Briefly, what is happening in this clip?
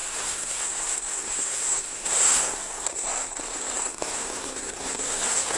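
Ink-laden brush of bundled dry plant fibres scraping and crackling across paper, picked up close through a contact microphone on the sheet.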